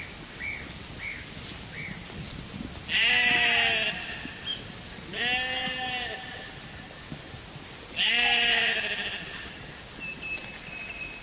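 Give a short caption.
Sheep in a flock bleating.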